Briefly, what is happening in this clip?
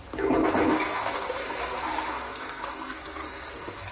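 2007 Western Pottery Aris toilet flushing.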